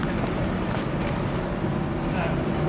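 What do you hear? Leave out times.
Wind-driven millstones grinding wheat: a steady low rumble from the running stones and mill gearing.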